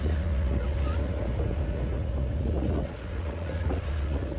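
Riding in a moving open tuk-tuk: the vehicle's steady low rumble, a faint steady hum and wind buffeting the microphone.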